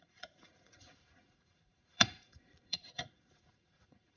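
Needle-nose pliers clicking and knocking against the metal of a Victor phonograph motor's governor and frame: a few sharp taps, the loudest about two seconds in.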